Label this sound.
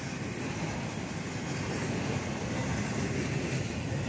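freight train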